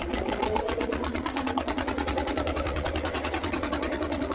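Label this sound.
boat engine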